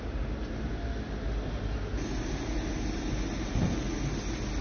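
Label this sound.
truck engine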